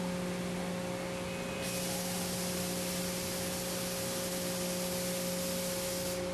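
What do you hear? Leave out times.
Steady hum and whine of a running injection molding press and its pick-and-place robot dry cycling.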